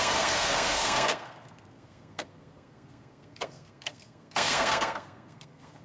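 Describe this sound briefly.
Cordless drill run in short bursts to ream out a hole in a steel vehicle frame rail, the bit chattering and the drill shaking hard in the hole.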